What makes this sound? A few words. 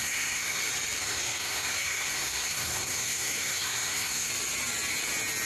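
angle grinder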